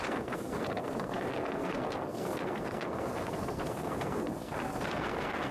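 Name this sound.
rain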